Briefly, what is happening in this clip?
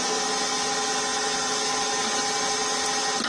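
Lathe motor running at a steady hum with the handle spinning.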